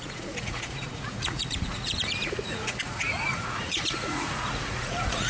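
Great-tailed grackles calling in a series of sharp clicks and short rising and falling squeaky whistles, which come thicker from about a second in.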